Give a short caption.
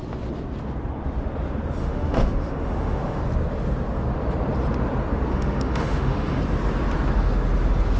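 Car noise: a low steady rumble that breaks off suddenly.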